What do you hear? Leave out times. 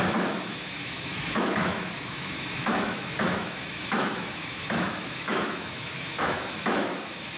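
Sledgehammers striking a red-hot firebox plate in turn, flanging its corner by hand.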